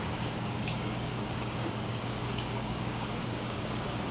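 Steady rain falling, with a few individual drops ticking sharper, about a second in and again near the middle.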